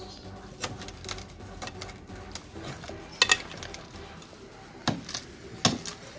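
A hooked steel bar tapping and scraping against a freshly cast concrete column in separate sharp clinks, the loudest a quick double knock about three seconds in.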